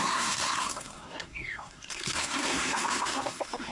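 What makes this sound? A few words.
chicken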